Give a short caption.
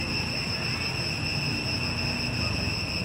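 Steady, high-pitched drone of insects singing in chorus, an unbroken two-tone hum, over a low background rumble, with a few faint clicks.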